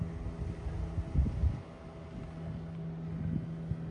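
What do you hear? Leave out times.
An engine running with a steady hum, with wind buffeting the microphone.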